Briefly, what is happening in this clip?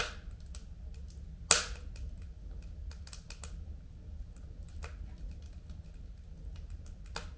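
Wood fire crackling in a home fireplace.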